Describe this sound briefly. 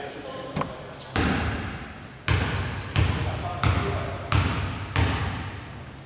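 Basketball bouncing on a hardwood court during free throws, each bounce a sharp knock echoing around a large, almost empty arena, with a few short high squeaks and indistinct players' voices between them.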